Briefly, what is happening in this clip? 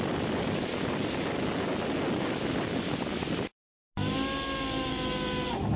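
Drag car running hard, heard from a camera on its hood.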